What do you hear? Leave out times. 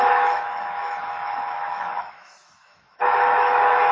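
BNSF diesel locomotive air horn sounding two long blasts and one short one, each a steady chord of several notes.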